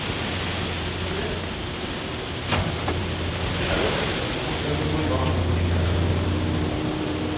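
Steady rushing background noise with a low hum, and a single knock about two and a half seconds in.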